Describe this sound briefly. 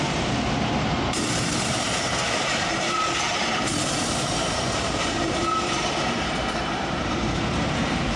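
Large arena crowd cheering and shouting, a steady dense roar.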